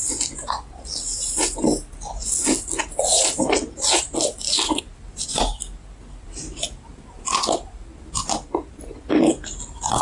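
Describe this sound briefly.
Close-miked chewing and biting of sugar-coated gummy candy: a steady run of irregular crunches and mouth clicks.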